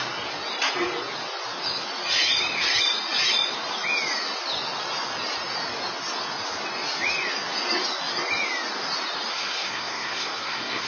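Small birds chirping, heard through an outdoor security camera's microphone. A busy cluster of chirps comes about two and a half seconds in, then a few separate short downward chirps, over a steady high background hiss.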